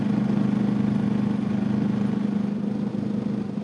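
A sailboat's inboard engine running steadily while motoring under way, a constant drone.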